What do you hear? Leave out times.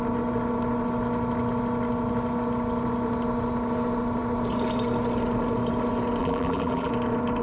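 Benchtop drill press running steadily, a small bit drilling a pilot hole through the main-spar attachment bracket.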